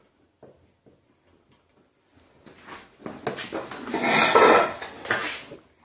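Loud rubbing and scraping handling noise with some clatter, swelling from about two and a half seconds in and lasting about three seconds, after a few faint taps.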